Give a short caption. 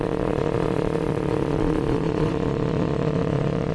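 Suzuki Satria F150's ported single-cylinder engine running through a very loud road-race exhaust, holding a near-steady pitch while the bike cruises.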